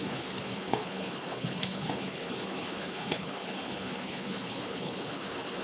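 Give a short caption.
Light clicks and knocks of hard plastic washing-machine agitator parts being handled and turned as the auger and cam unit are lined up.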